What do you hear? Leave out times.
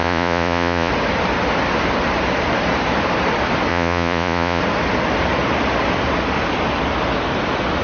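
Steady rushing of churning water in a ship's wake, the foaming propeller wash behind the stern, with a low rumble underneath.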